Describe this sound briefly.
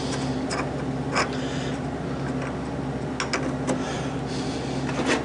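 Light metallic clicks and taps, about eight spread unevenly, as the change gear is worked onto the back end of the Logan lathe spindle over its Woodruff key. A steady low hum runs underneath.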